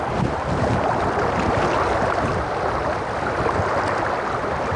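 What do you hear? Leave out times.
Steady rush of river water flowing past, with a few short, sharp clicks.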